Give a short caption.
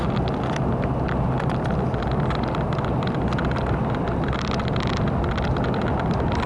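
Steady engine and road noise inside a lorry cab cruising at motorway speed, with a few light clicks.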